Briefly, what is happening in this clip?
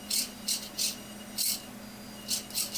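Hobby servos of a small radio-controlled pan-and-tilt mount whirring in many short, irregular bursts, with a few longer runs, as the puppet head pans, tilts and cocks sideways. A steady low hum runs underneath.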